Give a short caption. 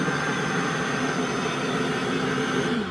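Electric meat grinder's copper-wound motor running unloaded with a steady hum.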